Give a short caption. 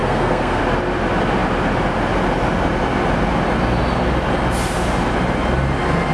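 Passenger train pulling out of a station platform under a trainshed roof.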